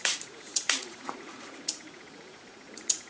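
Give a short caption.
Small fine-mist spray bottle spritzing water onto paper and cardstock in a series of short, sharp pumps, to dampen the paper a little.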